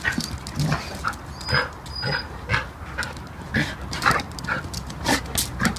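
Two dogs play-fighting, making a rapid, irregular run of short vocal noises, several a second, as they wrestle.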